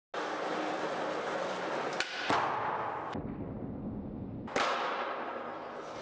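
A skateboard's wheels roll on a smooth concrete floor. Two sharp clacks of the board hitting the ground come about two and a half seconds in. The rolling noise jumps louder again about four and a half seconds in, after a brief silence at the start.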